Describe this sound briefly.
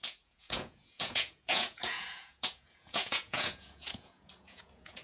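Duct tape being pulled off the roll and wrapped around a football: a run of irregular rips and crackles.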